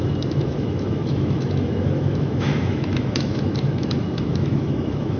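Small clicks and scrapes from a screwdriver and a wire being fastened into a miniature circuit breaker's screw terminal, over a steady low hum. The clicks come irregularly, with a couple of stronger ones about two and a half seconds in and near the end.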